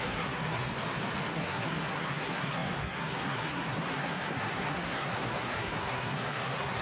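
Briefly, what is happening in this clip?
Shallow floodwater rushing over a road surface and its edge in a steady, unbroken stream.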